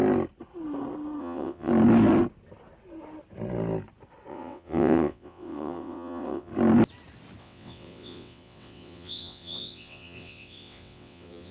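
Rhinoceros calling: a run of loud, drawn-out calls, each followed by a breathy huff, about one every second or two. The calls stop suddenly about six and a half seconds in, leaving a quiet outdoor background with small birds chirping.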